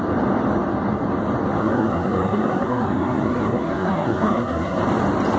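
Steady vehicle rumble heard from inside a cab, holding an even level throughout.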